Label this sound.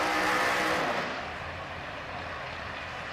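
race car engine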